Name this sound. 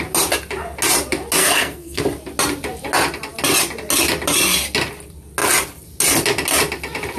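spatula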